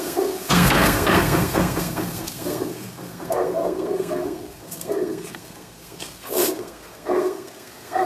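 Goats bleating softly: a loud call about half a second in, then a string of short calls spaced about a second apart, fading toward the end.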